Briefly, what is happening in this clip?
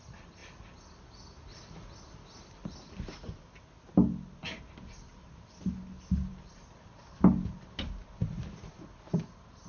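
Two cats play-fighting.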